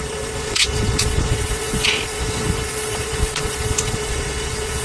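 A few sharp clicks and taps of PVC pipe fittings being handled and set down on a steel table while primer is daubed on them, the loudest about a second in, over a faint steady hum.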